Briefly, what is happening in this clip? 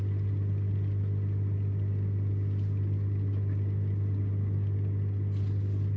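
A steady low mechanical hum.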